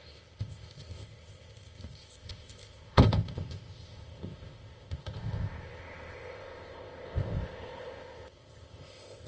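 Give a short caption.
Scattered knocks and rattles.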